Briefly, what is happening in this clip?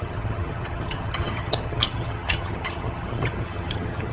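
A person chewing a mouthful of instant noodles, with many short wet clicks and smacks from the mouth over a steady low hum.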